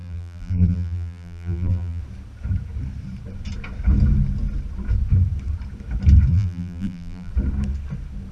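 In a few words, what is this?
boat hull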